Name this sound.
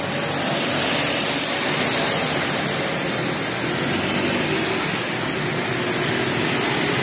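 noise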